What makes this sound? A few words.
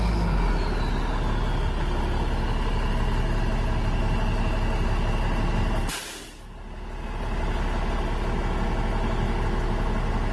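diesel truck engine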